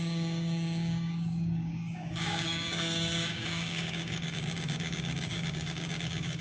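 Brushless spindle motor from a computer CD drive, driven by an ESC, starting suddenly and running with a steady hum and a faint high whine. A short rise in hiss comes about two and a half seconds in.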